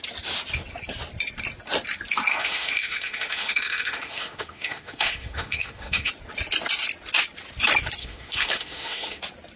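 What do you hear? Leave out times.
Close-up eating sounds: chewing on rolled pancake wraps and sipping from a spoon, with scattered light clicks of chopsticks, spoon and dishes.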